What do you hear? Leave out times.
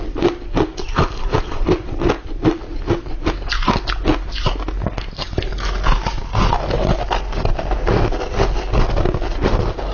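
Ice being bitten and chewed close to a clip-on microphone: a dense, continuous run of crisp crunches and crackles over a steady chewing rhythm.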